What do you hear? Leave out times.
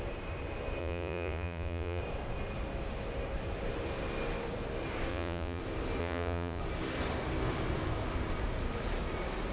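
The four Pratt & Whitney F117 turbofans of a Boeing C-17 Globemaster III at takeoff power, a steady low jet rumble through the takeoff roll and liftoff.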